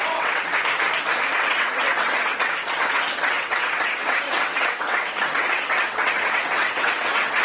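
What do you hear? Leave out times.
Audience applauding: a steady, dense clapping.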